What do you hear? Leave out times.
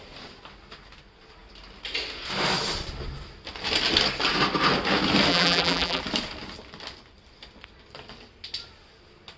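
Plastic polybags rustling as dry dog kibble is scooped and poured into them.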